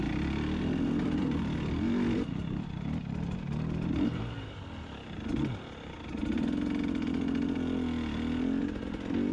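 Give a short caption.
Dirt bike engine running as it rides over rough trail, the revs rising and falling with the throttle.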